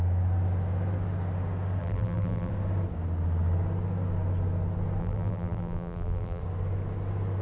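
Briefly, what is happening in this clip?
Heavy off-road trial truck's engine working under load as the truck crawls through deep mud: a steady deep drone.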